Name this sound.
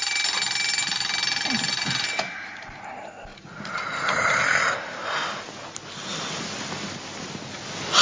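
alarm clock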